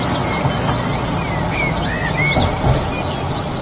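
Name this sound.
bird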